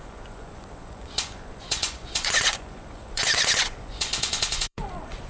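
ICS L86 electric airsoft rifle firing: a single shot, a quick pair, then three short rapid full-auto bursts, each about half a second long. The sound cuts off abruptly near the end.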